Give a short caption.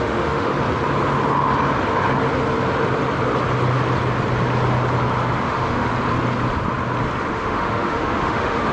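Highway traffic crossing a bridge over the river, tyres and engines running steadily over the rush of the rapids.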